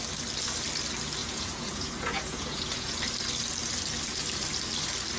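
Salmon fillets frying in oil in a pan: a steady sizzle with a few scattered small pops.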